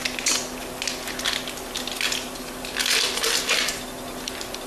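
Cream cheese being unwrapped and scraped from its crinkly wrapper into a stainless steel mixing bowl: scattered crinkles and scrapes, loudest about three seconds in. A steady low hum runs underneath.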